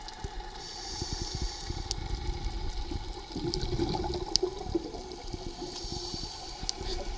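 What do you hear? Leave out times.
Muffled underwater rushing picked up through a diving camera's housing.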